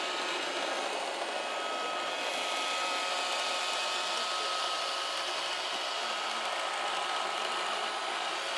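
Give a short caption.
iRobot Roomba robot vacuum running on carpet.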